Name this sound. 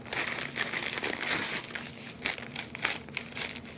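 packaging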